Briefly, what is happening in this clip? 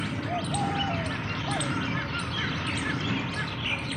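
Small birds chirping again and again over a steady outdoor background hiss.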